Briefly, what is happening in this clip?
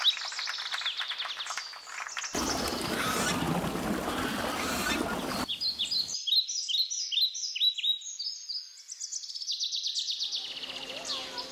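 Birds chirping in three runs of quick, high notes.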